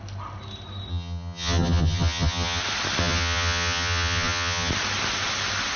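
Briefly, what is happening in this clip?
Bay leaves and dried red chillies crackling in hot mustard oil in a kadai.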